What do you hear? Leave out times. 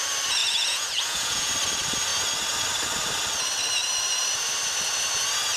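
A Champion step bit, driven by a cordless drill, squealing loudly and steadily as it cuts into stainless steel sheet with cutting fluid.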